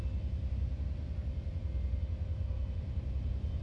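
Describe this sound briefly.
Volvo B7 double-decker bus heard from the upper deck while under way: a deep engine rumble that builds.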